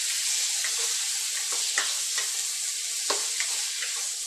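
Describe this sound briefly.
Marinated pork sizzling in a hot oiled wok while it is stirred with a wooden spatula, the spatula scraping and knocking against the pan now and then.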